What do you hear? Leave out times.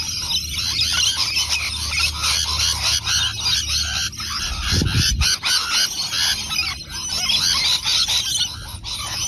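A large flock of rainbow lorikeets chattering and screeching together in a dense, continuous high-pitched din.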